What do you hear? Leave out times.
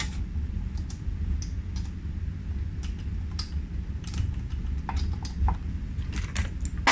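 Irregular light clicks of small steel washers and nuts being picked up and fitted over the hub bolts of a skateboard wheel.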